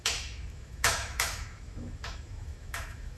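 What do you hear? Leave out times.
Wood fire crackling softly in a fireplace: irregular sharp clicks and pops, a dozen or so.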